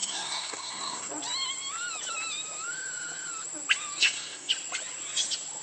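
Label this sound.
monkey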